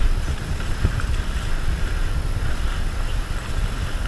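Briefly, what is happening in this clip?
Wind and handling rumble on a walking hiker's body-worn camera microphone, with the hiker's footsteps on the dirt trail.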